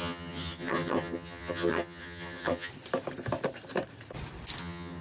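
Homemade glue slime with iron filings being kneaded by hand in a bowl: irregular short sticky squelches and clicks, after a dull bump at the start.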